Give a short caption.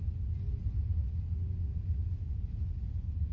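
Cabin noise inside a four-engined Airbus A380 during its take-off roll: a steady low rumble from the engines and the wheels on the runway, growing louder as the aircraft gathers speed.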